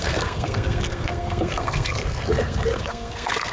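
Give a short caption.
Kayak paddle blades dipping into the river, with water splashing and dripping off them on each stroke.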